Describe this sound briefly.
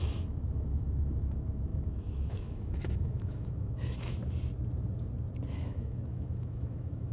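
Steady low road rumble of a car heard from inside the cabin while it drives, with short hissing sounds now and then.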